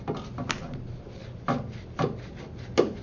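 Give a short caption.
Phillips screwdriver unthreading a screw from the sheet-metal access cover of a control box: about six faint clicks, spaced irregularly, as the tool turns.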